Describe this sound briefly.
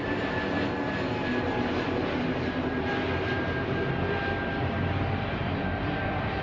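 Airliner climbing out overhead just after takeoff, its jet engines loud and steady, with whining tones that slowly fall in pitch as it passes.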